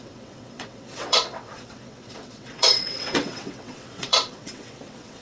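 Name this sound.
metronome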